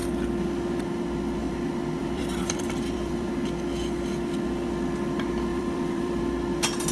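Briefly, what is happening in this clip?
Hammer blows on a handheld punch stamping texture into a red-hot steel tray on an anvil: a handful of separate sharp metallic strikes, each well apart, over a steady droning hum.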